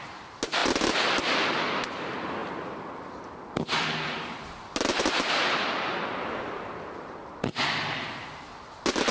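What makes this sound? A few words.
firework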